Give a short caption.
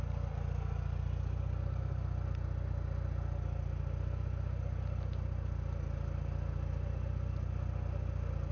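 VW Golf 1.8-litre 8-valve four-cylinder with an Autotech 260 cam, heard at the tailpipe of its 2.25-inch TT cat-back exhaust with dual resonators. It idles steadily.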